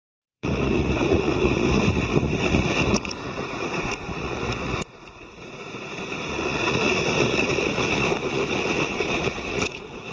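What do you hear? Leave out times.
A sled sliding over snow as a dog pulls it, a loud, steady scraping hiss with wind on the microphone.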